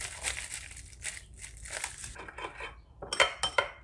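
Paper spice packet crinkling as five-spice powder is shaken out of it onto a metal spoon. Near the end come several quick clinks of metal on a ceramic bowl.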